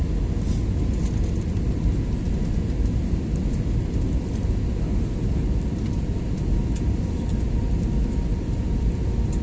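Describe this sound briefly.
Steady low rumble of a jet airliner heard inside the cabin: engine and airflow noise, with a faint high whine that sinks slightly in pitch.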